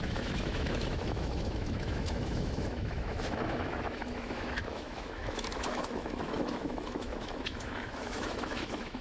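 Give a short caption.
Wind buffeting the microphone and mountain bike tyres running over a rough, rocky trail at speed, with scattered sharp knocks and rattles from the bike.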